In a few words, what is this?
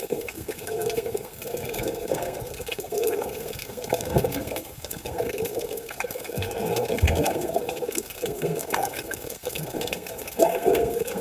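water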